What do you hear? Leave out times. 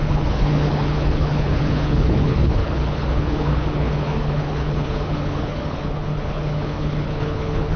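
Street traffic and wind on the microphone of a bicycle-mounted camera while riding.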